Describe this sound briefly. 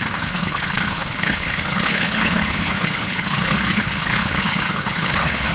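Briggs & Stratton Animal four-stroke single-cylinder kart engine running at racing speed, heard onboard with rushing air noise. Its note rises and falls through the corners.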